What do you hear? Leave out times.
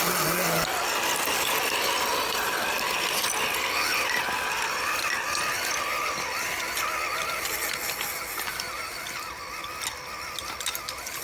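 Scale RC truck (RC4WD Trail Finder 2) driving through a muddy puddle.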